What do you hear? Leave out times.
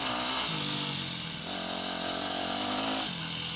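Yamaha YZ250F dirt bike's single-cylinder four-stroke engine.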